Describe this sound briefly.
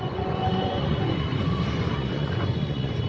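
Busy street traffic heard on the move.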